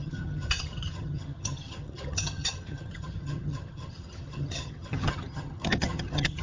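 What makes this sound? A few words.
camera handling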